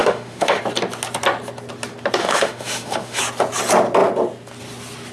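Clear plastic packaging sleeve rustling and crinkling as a foam-packed kit box is slid out of it and handled: irregular scrapes and crackles that die away about four seconds in.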